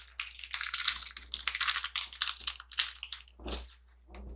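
Small plastic ramen topping sachets crinkling as they are handled, a dense run of crackles that stops about three and a half seconds in, with a few softer handling sounds near the end.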